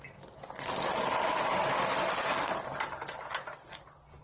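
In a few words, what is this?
boiling pot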